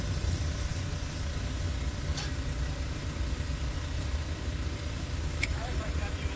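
Steady low rumble with a faint steady hum, like machinery running, broken by a few sharp clicks and faint voices near the end.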